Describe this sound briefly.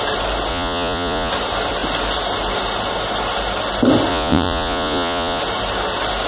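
Okra being cut by hand with a small knife over a steel plate: faint clicks and a few short dull knocks as the pods are cut and pieces handled, over a steady background hiss.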